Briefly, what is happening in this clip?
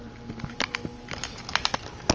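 A cat eating dry kibble from its bowl.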